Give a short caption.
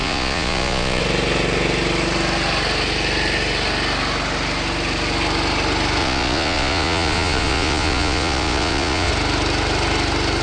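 High-compression (18.6:1) diesel engine converted to run on wood gas, running steadily on its test stand.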